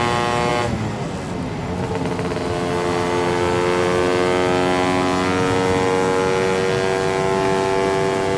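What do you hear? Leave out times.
Two-stroke Lambretta engine with a TS1 230 kit, breathing through a SIP Nordspeed touring expansion exhaust, screaming at high revs under hard acceleration.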